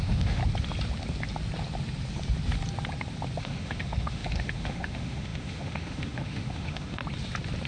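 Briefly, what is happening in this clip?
Hot oil sizzling and crackling around a battered cake deep-frying in a pan, with many small pops over a steady low rumble.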